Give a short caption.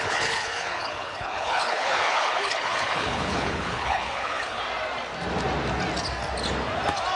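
A basketball being dribbled on a hardwood court under the steady hubbub of an arena crowd.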